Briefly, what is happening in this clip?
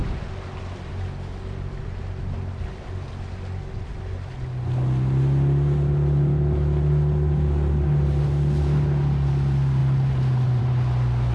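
Wind and water rushing past a moving boat with a low steady engine hum.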